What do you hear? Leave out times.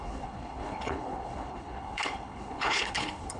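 Handling noise on an opened CD player mechanism: a disc being lifted off the spindle and a small screwdriver at the laser board, heard as sparse sharp clicks and a brief rattle.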